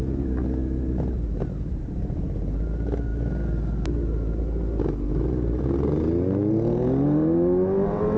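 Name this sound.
motorcycle engine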